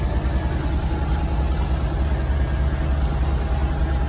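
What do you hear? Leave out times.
Tractor diesel engine running steadily while the tractor drives downhill, heard from the driver's seat.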